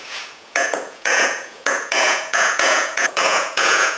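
About ten hammer blows on a wooden block, beginning about a second in and coming quicker towards the end, driving a threaded steel rod through a bored hazel post.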